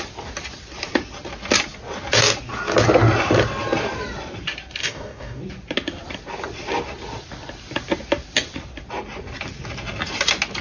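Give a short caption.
Scattered small clicks and taps of a screwdriver and plastic parts as wires are handled at a mixer grinder's overload switch.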